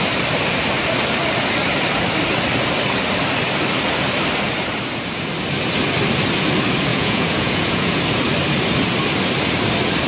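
Waterfall cascading over boulders: a steady, full rush of falling water that dips briefly about halfway through.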